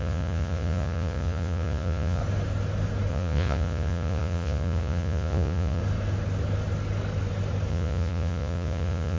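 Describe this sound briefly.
Steady low mechanical hum from the Kyocera TASKalfa 5052ci copier standing open and powered, with a few faint clicks.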